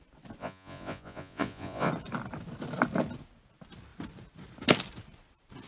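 Handling sounds as a dead pine marten is taken out of a conibear body-gripping trap: scattered clicks, rustling and light metal jangling, with a burst of rustling about two seconds in and a single sharp click about five seconds in.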